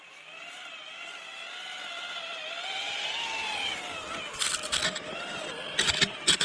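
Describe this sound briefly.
Traxxas TRX-4 RC crawler's electric motor and gearbox whining.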